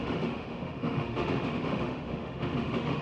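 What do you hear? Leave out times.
Freight train of loaded ethanol tank cars rolling past, its steel wheels clacking over the rail joints in a steady, evenly repeating clickety-clack.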